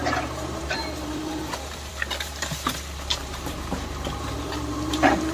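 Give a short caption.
Tracked excavator's diesel engine running steadily, with a hydraulic whine that shifts in pitch as the arm moves. Several sharp knocks of rock and bucket come through.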